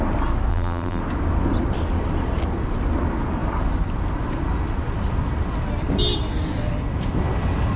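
City street traffic: a steady low rumble of passing cars and buses, with people's voices in the background and a short high-pitched sound about six seconds in.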